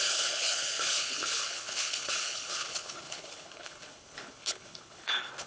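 Hot ghee poured into rice and water in a pressure cooker, sizzling and dying away over about three seconds, while a wooden spatula stirs the rice. A single sharp clink comes about five seconds in.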